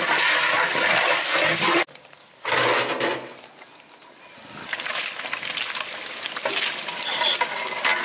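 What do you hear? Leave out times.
Onions sizzling and crackling in hot oil in a large biryani cooking pot.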